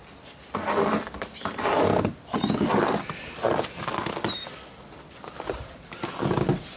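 Footsteps crunching through deep fresh snow in uneven bursts.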